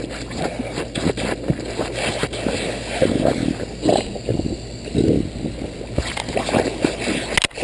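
Bulldog puppy biting and snuffling at a lawn sprinkler's water spray, with irregular wet scraping and spattering sounds. There is a single sharp knock about seven and a half seconds in as the dog bumps the camera.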